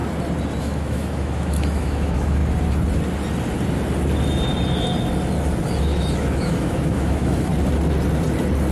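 A steady, low engine rumble from motor traffic on the road beside the pond, a little louder after the first couple of seconds.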